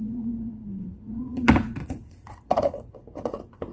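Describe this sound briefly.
A person humming a few held notes in short phrases, with pauses between them. Several sharp clicks and knocks come in between the phrases.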